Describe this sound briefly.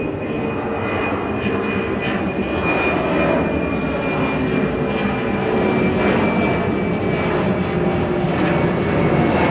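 Boeing 767-300ER's twin jet engines at climb power as the airliner passes overhead just after takeoff.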